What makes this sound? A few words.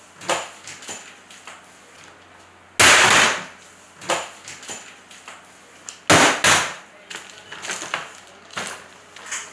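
suitcase impact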